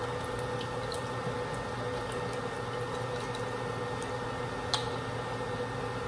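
Portable induction cooker running with a steady electrical hum and fan noise while heating a stainless steel pot. A few faint ticks come over it, the clearest a light click about four and a half seconds in.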